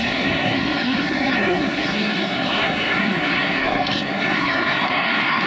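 Distant freight train behind an LE 5100 kW electric locomotive: a steady rumble with a faint whine, and a few short sharp clicks in the second half.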